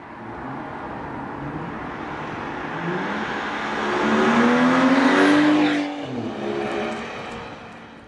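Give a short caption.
BMW 335i/435i turbocharged inline-six running through an AWE Touring Edition exhaust with performance mid pipe, driving past under acceleration: the exhaust note rises in pitch and drops back at each upshift, loudest as the car passes close.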